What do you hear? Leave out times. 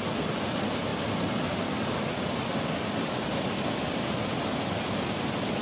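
Unchalli Falls in full monsoon flow: a loud, steady rush of falling water.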